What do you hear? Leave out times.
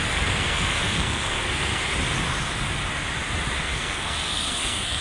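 Airbus A320-family airliner's jet engines running at taxi power as it rolls along the taxiway: a steady engine noise with a higher whine that swells now and then.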